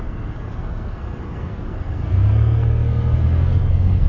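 Vehicle running, heard from inside the cab. The low engine and road rumble grows clearly louder about two seconds in as it picks up speed, with a faint rising whine.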